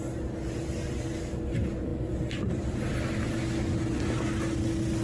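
Indoor room tone: a steady low hum, with a few faint clicks about two seconds in.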